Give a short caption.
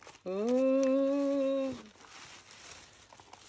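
Pink tissue paper crinkling and rustling as it is pulled open and pushed aside.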